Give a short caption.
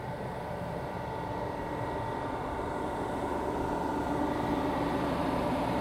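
Fan-type snow cannon running.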